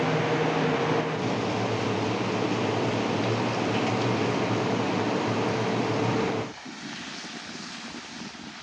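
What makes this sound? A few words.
boiling pot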